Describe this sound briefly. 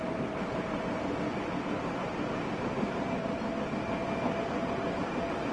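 Nagoya Municipal Subway 3050 series train running between stations, heard from inside the car: a steady rolling rumble of wheels and motors with faint steady tones.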